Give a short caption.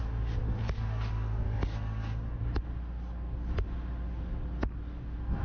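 Concrete pump truck's engine running steadily, its pitch stepping up and down as it pumps against a plugged hose line.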